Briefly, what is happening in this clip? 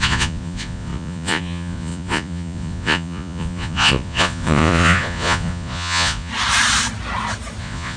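Scattered small clicks, taps and scrapes of a screwdriver working the screws and the plastic shell of a 9 mm 50-round Glock drum magazine being handled during disassembly.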